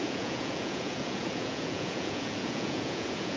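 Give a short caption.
White-water rapids rushing steadily over a rocky ledge, an even, unbroken rush of water.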